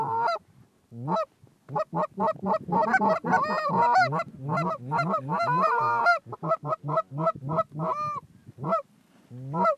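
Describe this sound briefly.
Canada geese honking and clucking.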